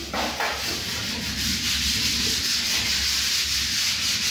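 A steady, scratchy rubbing noise that pulses quickly and evenly, several times a second, over a low steady hum.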